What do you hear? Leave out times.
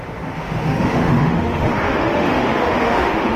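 Freight train of open goods wagons passing through a station at speed: wheels rumbling and clattering on the rails.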